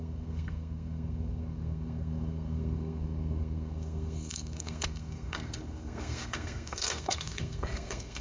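Cessna light aircraft's piston engine droning overhead as a steady low hum. From about halfway, a string of sharp clicks and crackles sits over it.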